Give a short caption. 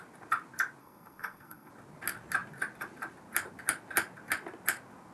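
A thin metal pick scraping and clicking against the threads of a lathe cross-slide stud, clearing out old compacted dirt, oil and grease that jam the threads: a faint run of irregular little clicks.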